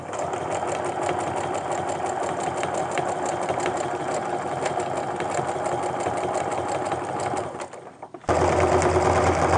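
Baby Lock domestic sewing machine stitching steadily at a rapid needle rate during free-motion ruler quilting. It drops off briefly near the end, then runs again louder with a deeper hum.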